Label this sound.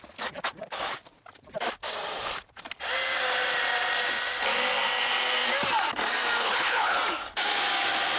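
chainsaw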